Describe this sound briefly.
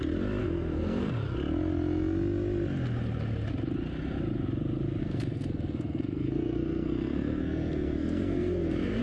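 Off-road racing motorcycle engine running hard under constant throttle changes, its revs rising and falling again and again, with scattered knocks and clatter.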